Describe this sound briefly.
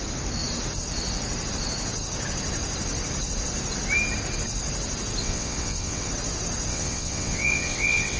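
Woodland ambience from a trail camera at a feeder.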